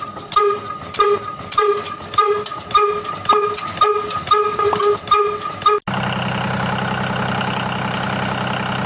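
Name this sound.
engine and rooster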